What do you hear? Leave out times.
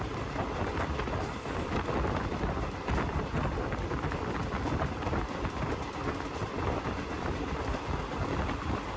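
Passenger train carriage running along the track at speed, a steady rumble of wheels on rails mixed with rushing air.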